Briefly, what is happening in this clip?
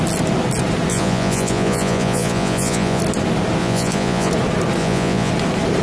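Small Soviet Luch ladies' watch being wound by its crown.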